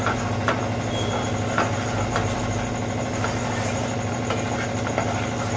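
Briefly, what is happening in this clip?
Thick curry gravy simmering in a pot.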